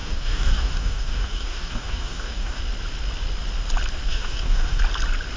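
Wind rumbling on the camera microphone, with light splashing from about three and a half seconds in as a kahawai held on a lip-grip is dipped into the water beside the kayak.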